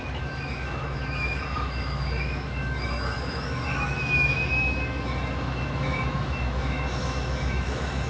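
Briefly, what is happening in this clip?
Metra commuter trains: steel wheels of bilevel coaches clattering over the rails as a train passes.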